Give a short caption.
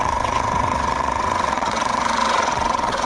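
Homemade scroll saw driven by a 775 DC motor running steadily, its reciprocating blade cutting through a PVC wiring-channel strip. A steady whine over a rapid chatter.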